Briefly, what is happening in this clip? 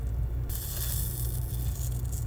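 Tiny egg-dipped meat-and-vegetable skewers sizzling as they fry on a miniature metal griddle.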